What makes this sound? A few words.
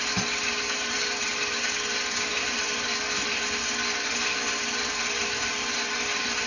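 film projector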